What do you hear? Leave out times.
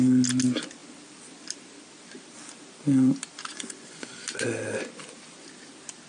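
Scattered light metallic clicks and scrapes from a tensioner and pick wire working the levers inside an FB 14 four-lever padlock while it is being picked, with a few short low murmured vocal sounds from the picker between them.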